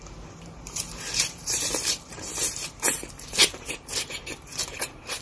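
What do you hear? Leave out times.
Close-up crunching and chewing of a mouthful of crisp salad greens.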